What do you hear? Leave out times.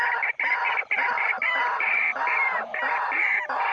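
White-breasted waterhen territorial calls, a dense, unbroken run of loud overlapping calls that rise and fall in pitch.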